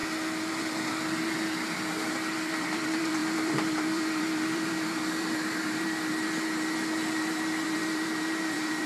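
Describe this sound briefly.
High-velocity pet dryer running steadily, blowing air through its hose onto a wet dog's coat: an even rush of air with a steady motor whine at one pitch.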